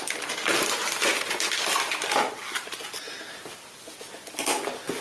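Anti-static plastic bag crinkling and cardboard packaging rustling as a motherboard is handled and lifted out of its box. There are several sharp rustles in the first two and a half seconds and another near the end, with quieter handling in between.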